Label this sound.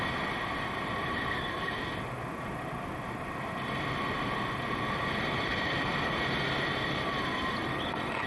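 wind noise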